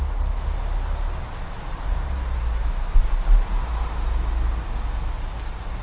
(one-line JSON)
{"title": "Dorridge, West Midlands, UK - Garden 11", "date": "2013-08-13 13:00:00", "description": "3 minute recording of my back garden recorded on a Yamaha Pocketrak", "latitude": "52.38", "longitude": "-1.76", "altitude": "129", "timezone": "Europe/London"}